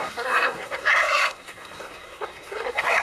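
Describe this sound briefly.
A caged flock of young Arab laying hens (pullets) clucking and calling over one another.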